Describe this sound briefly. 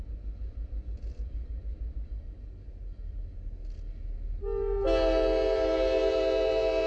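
Baldwin RS12 diesel locomotive's air horn sounding two chords for a grade crossing.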